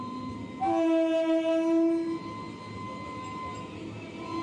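Approaching train's locomotive horn sounding one loud blast of about a second and a half, starting sharply about half a second in, over a steady background rumble.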